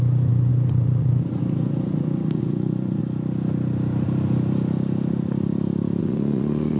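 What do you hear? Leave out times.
Suzuki Gixxer single-cylinder motorcycle engine through an aftermarket Yoshimura exhaust, ridden on the road. The engine revs climb and drop as it shifts through the gears.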